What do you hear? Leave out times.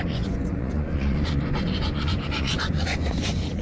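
French bulldog breathing hard through its mouth and nose while gripping and tugging a plush toy, a run of many short, irregular noisy breaths.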